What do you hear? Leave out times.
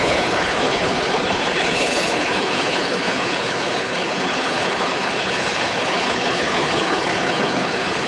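Freight train of coal hopper cars rolling past at close range: a steady rumble and rattle of steel wheels on the rails.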